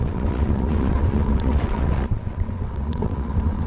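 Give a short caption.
Wind buffeting the microphone of a bicycle-mounted camera while riding fast on a wet road in the rain: a steady low rush with a faint steady hum and scattered small ticks.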